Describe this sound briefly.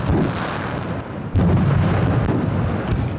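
Aerial fireworks bursting overhead.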